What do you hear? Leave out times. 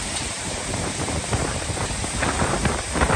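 Steady rushing noise of muddy floodwater and debris flowing down the slope, with wind buffeting the microphone in uneven low rumbles.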